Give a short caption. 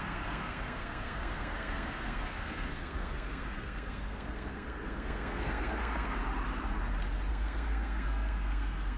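Street traffic going past: cars passing by.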